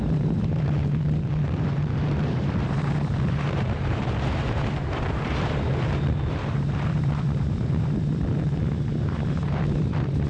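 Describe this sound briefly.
Kawasaki ZX-14R's inline-four engine running at speed under heavy wind noise on the microphone.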